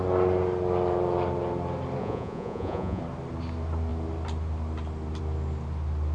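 A motor vehicle's engine running nearby: a steady low drone whose pitch slides slowly down, with a few faint clicks over it in the second half.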